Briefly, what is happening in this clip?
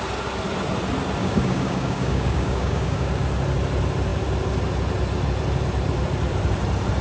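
1981 GMC Sierra 3500 fire truck's engine running steadily.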